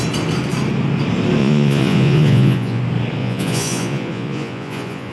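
A passing motor vehicle's engine hum swells, loudest about two and a half seconds in, then fades. Light clinks of a metal spoon come near the start and again about four seconds in.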